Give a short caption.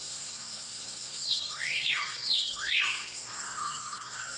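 Birds calling.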